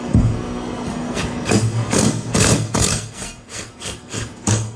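A series of sharp knocks, about a dozen, loudest and quickest in the middle, as a long screw is driven up through the hole in a poling platform's tube.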